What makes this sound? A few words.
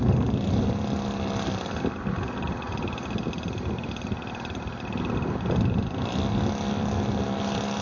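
model airplane engine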